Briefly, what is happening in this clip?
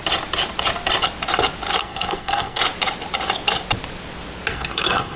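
Small metal valve springs, valves and bucket tappets clicking and tapping against a metal model-engine cylinder head as they are fitted by hand.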